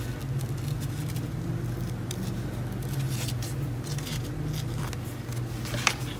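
Scissors snipping through a strip of decorative paper tape, with faint rustles and small clicks as the tape is handled, and one sharper click about five and a half seconds in. A low steady hum sits underneath.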